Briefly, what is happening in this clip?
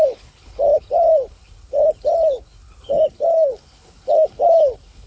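A dove cooing.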